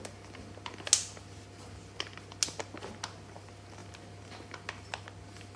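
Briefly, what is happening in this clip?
Dog licking yoghurt out of a hand-held clear plastic cup: irregular wet licks and sharp clicks of tongue and muzzle against the thin plastic.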